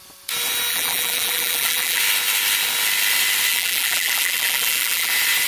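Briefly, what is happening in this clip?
Small benchtop milling machine cutting an aluminium-alloy block: a steady motor whine over the rasping noise of the rotating cutter.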